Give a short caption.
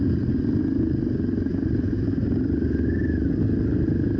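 Motorcycle engine running steadily with wind and road noise on the on-board microphone.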